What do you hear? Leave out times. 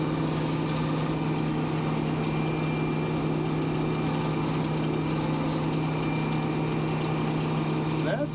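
A sawmill's engine running steadily at constant speed, with a thin steady high whine over its note.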